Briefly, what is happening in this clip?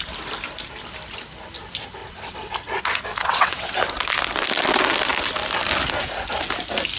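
Water splashing and running while a Cane Corso is bathed.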